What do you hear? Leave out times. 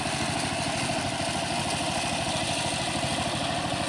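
Single-cylinder diesel engine of a two-wheel walking tractor running steadily under load as it drives a rotary tiller through mud.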